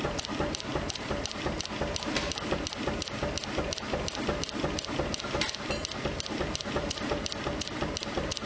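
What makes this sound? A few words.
power hammer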